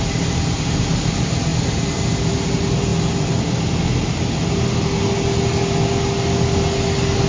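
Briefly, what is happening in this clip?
3-in-1 shredder-type plastic recycling and pelletizing line running: a steady mechanical drone from its motors and extruder.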